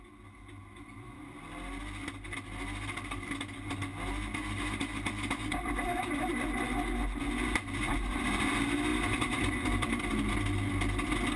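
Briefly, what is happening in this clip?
Turbocharged Subaru Impreza rallycross car's flat-four engine at full race pace, heard from inside the cabin, revs rising and dropping again and again through gear changes.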